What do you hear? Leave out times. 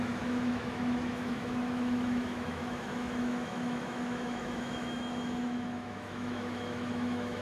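Electric regional multiple unit slowing into a station platform.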